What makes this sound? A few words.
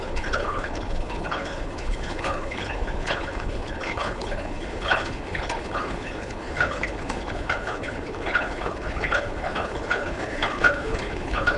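chimes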